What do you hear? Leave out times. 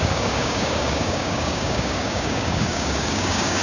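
Small sea waves breaking at the water's edge and washing up over sand.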